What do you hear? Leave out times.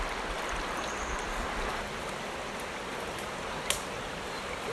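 Shallow mountain river flowing over stones: a steady rush of water.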